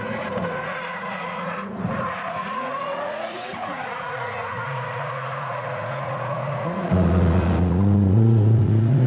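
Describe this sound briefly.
Drift cars sliding through corners.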